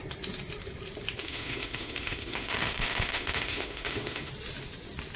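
Curry leaves spluttering and crackling in hot coconut oil in a frying pan. A burst of louder pops comes about three seconds in.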